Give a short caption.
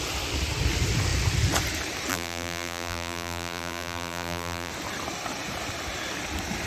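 Muddy flash-flood water rushing along a desert wash in a steady hiss.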